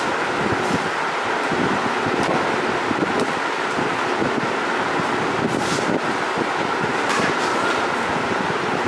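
Steady background noise with occasional short clicks, the most marked just before the end.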